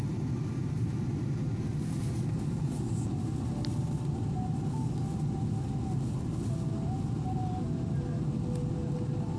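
Steady rumble of a Boeing 777-300ER's GE90 engines and airflow heard inside the cabin during the landing approach, with faint thin tones that shift up and down in pitch.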